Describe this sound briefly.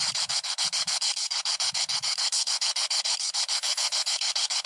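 A P-SB7 spirit box, a scanning AM/FM radio, sweeping through the stations: a thin radio static chopped into a rapid, even pulse as it jumps from frequency to frequency.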